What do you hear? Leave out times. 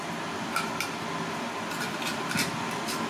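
Scattered sharp clicks and clinks of red clam (ark shell) shells and a shucking knife against a stainless steel bowl and counter as the clams are handled and opened.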